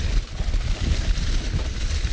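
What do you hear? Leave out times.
Mountain bike riding fast down a dirt singletrack, heard from a camera on the rider: heavy wind rumble on the microphone over the steady noise of tyres rolling through leaf-covered dirt, with frequent knocks and rattles as the bike jolts over bumps.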